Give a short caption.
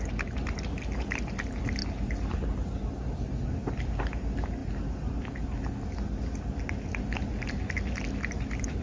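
Cat lapping water from a pet water fountain: runs of quick, small wet tongue laps with short pauses between spells.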